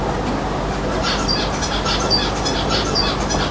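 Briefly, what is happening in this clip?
A small bird chirping.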